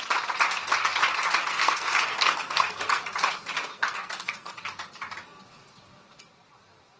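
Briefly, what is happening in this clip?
Audience applauding.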